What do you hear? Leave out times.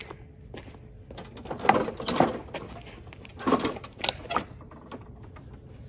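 Toro Recycler push mower being tipped over onto its side: a series of handling knocks and scrapes.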